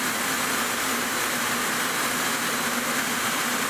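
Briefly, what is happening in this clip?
Steady, loud din of many Rieter G32 ring spinning frames with compact spinning units running, a constant hum under an even hiss.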